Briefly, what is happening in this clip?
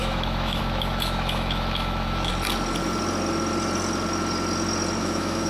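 Compact diesel tractor engine running steadily as it pulls a seed planter down a row at planting speed.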